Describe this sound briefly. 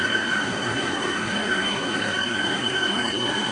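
Steady, loud drone of running chiller plant machinery: a dense rumble with several fixed whining tones that hold unchanged throughout.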